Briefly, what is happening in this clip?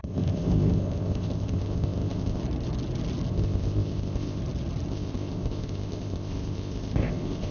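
Road noise heard from inside a moving car.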